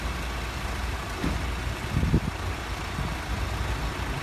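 Road vehicle engines idling at a closed level crossing: a steady low rumble, with a few louder low bumps about two seconds in.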